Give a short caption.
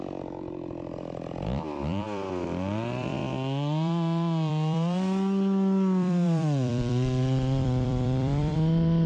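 Stihl two-stroke chainsaw cutting through an oak log at full throttle. Its pitch dips and recovers again and again as the chain bites and frees.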